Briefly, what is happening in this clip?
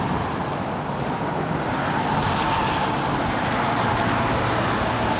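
Steady rushing noise of a river in major flood, mixed with wind buffeting the microphone.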